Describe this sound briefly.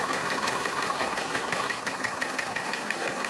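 Miniature steam wagon's engine running with a fast, even beat as it moves slowly along.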